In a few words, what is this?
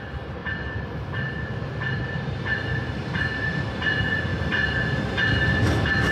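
passenger train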